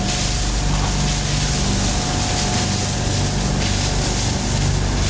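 Ice delivery machine running steadily: its electric motor drives the conveyor while ice pours out of the chute. It is a continuous rushing noise with a steady mid-pitched whine and a low hum underneath.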